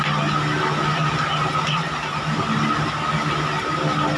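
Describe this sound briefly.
A steady low mechanical hum, like an engine running nearby, under a cloth rubbing across a whiteboard.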